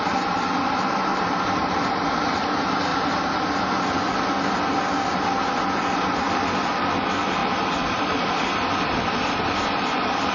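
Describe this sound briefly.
Small feed pellet production line running at a steady pace: a loud, constant machine hum and rattle with a steady high whine on top.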